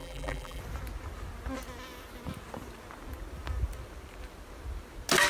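A compound bow being shot at a grouse: one sharp, loud snap of the bowstring near the end.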